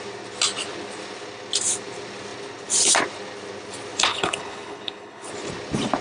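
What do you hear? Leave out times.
Fabric rustling and being handled close to the microphone: about six short swishes and rubs.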